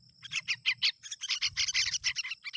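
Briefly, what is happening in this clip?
Two yellow-vented bulbul fledglings giving food-begging calls.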